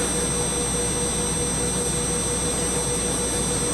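A pause with only faint, steady electrical hum and a thin, unchanging tone under low background noise: room tone from the microphone and sound system.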